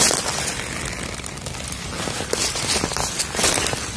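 Soft rustle of footsteps on dry fallen leaves and twigs on a forest floor, with a few sharp crackles.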